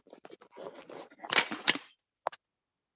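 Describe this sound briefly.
Handling noise from a phone held near its own microphone as it is turned around to its back camera.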